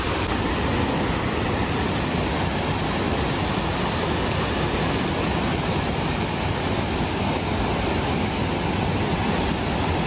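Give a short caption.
Loud, steady rush of a waterfall cascading over rocks into a river.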